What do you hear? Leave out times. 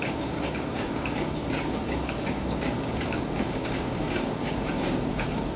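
Weight-driven cuckoo clock ticking faintly and steadily, its escapement giving a regular tick-tock.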